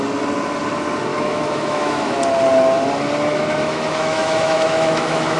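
Small engine driving a hydrofoil boat across the water, a steady drone whose pitch dips and then rises again about two seconds in, over a constant hiss.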